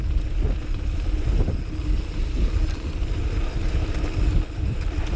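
Diamondback Sync'r mountain bike riding fast down a rough dirt trail: a steady rumble of tyres over the ground and the frame rattling, with scattered small knocks. Wind buffets the microphone.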